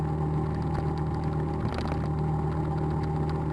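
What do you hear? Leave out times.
Motorbike engine running steadily at cruising speed, heard from on board, with occasional light knocks.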